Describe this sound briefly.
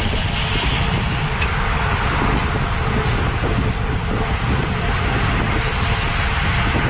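Wind buffeting a microphone carried at speed in a bicycle race: a steady low rumble with a rushing noise that swells now and then.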